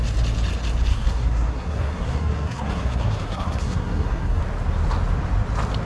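Teeth being brushed: a rapid, scratchy scrubbing over a steady low rumble, with footsteps on gravel near the end.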